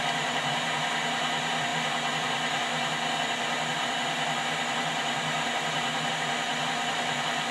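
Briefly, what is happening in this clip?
Metal lathe running steadily while cutting a thread: a continuous machine hum of several steady tones over a hiss, unchanging throughout.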